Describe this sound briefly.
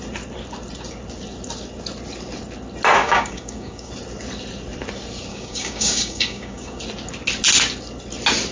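Eating noises at the table.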